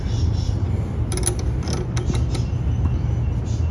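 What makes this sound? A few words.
spanner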